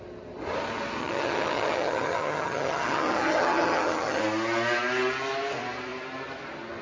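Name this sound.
racing motorcycle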